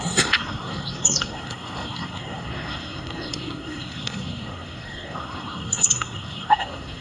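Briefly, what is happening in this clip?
Birds chirping: about a dozen short, high-pitched chirps scattered at irregular intervals, some in quick clusters, over a faint outdoor background.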